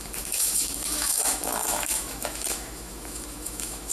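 Plastic wrapper of a baseball card pack crinkling and tearing as the pack is opened by hand. The cluster of crackles comes in the first two to three seconds, then dies down to faint handling.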